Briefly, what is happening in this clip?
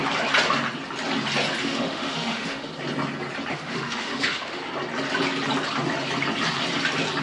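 Soapy water sloshing and splashing in a plastic basin as clothes are scrubbed, rubbed and lifted by hand, in irregular splashes that go on without a break.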